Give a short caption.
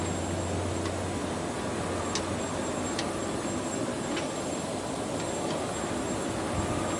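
A 24-24-8 rotary washing, filling and capping machine for bottled water running steadily.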